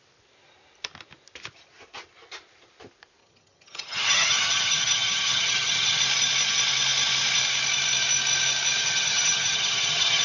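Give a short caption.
A few faint handling clicks.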